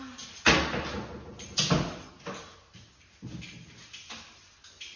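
Doors being opened and shut: two loud knocks, about a second in and again near two seconds, then a few lighter knocks.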